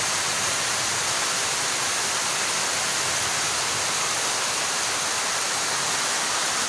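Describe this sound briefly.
Heavy rain falling steadily, an even, unbroken hiss of downpour.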